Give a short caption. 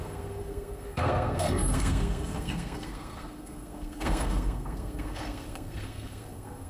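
KONE elevator doors sliding and clunking.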